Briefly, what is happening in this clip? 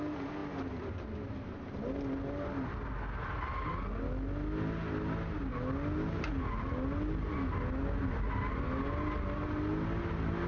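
BMW M5 engine heard from inside the cabin, the revs climbing and dropping again and again as the driver works the throttle through drifts.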